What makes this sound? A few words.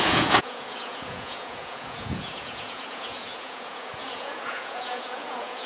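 dough kneading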